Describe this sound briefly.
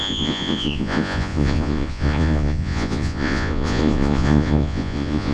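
Downhill mountain bike running over rough ground: wind rushing over the microphone, with the tyres and frame rattling continuously.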